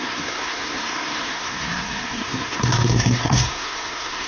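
Soy-glazed fish cake sizzling faintly in a frying pan on low heat. About three seconds in there is a brief clatter, ending in a sharp knock.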